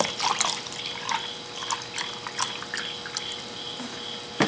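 Pre-mixed coolant being poured into a measuring container. Splashes and light knocks come in the first second, scattered clicks follow, and there is a louder thump near the end.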